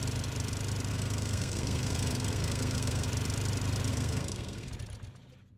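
Snowmobile engine running steadily at trail speed, with a broad hiss over it, fading out about four and a half seconds in.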